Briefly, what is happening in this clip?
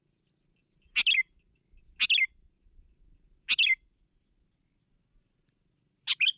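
Sooty-headed bulbul (kutilang) calling over and over.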